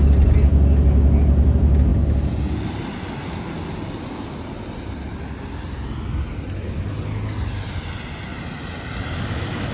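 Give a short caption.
Road vehicle noise on a wet road.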